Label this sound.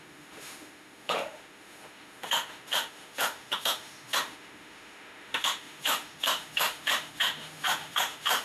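scissors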